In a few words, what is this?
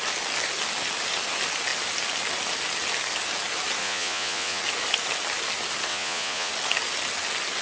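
rain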